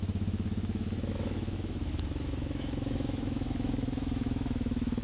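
Motorcycle engine idling with a steady, rapid pulse, while another motorcycle rides up the dirt track towards it.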